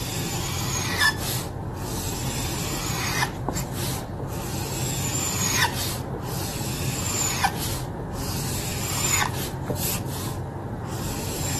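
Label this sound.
marker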